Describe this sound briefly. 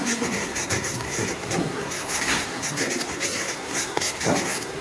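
Pencil writing on paper: short scratching strokes of the lead across the sheet, with brief pauses between words.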